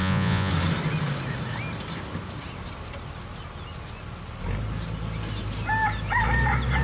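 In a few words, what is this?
rooster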